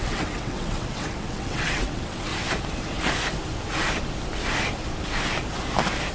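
Grooming brush swishing through a cat's fur in repeated soft strokes, about one every two-thirds of a second.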